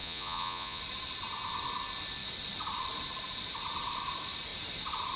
華龍巷, Yuchi Township, Nantou County - In the morning
Cicada sounds, Bird sounds, In the morning
Zoom H2n MS+XY